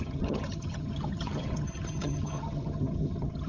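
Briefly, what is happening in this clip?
Small jukung fishing boat at sea: a steady low rumble with a faint constant hum, wind and water noise, and scattered knocks and clicks on board.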